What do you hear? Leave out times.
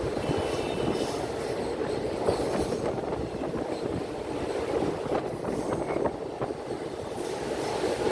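Train running on the rail line, heard from on board: a steady rumble of wheels on track.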